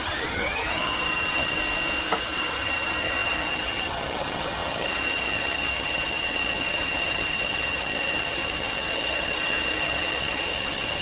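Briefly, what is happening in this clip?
CNC milling machine spindle with a small drill spinning up.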